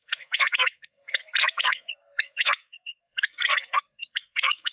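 Quail calling: groups of two to four short, clipped notes in quick succession, repeating about once a second. It is a quail-call recording of the kind played to lure quail for catching.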